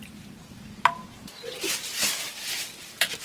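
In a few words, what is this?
dishes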